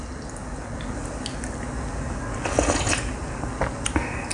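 A person sipping broth from a soup spoon: a short, faint slurp about three seconds in, followed by a few small clicks.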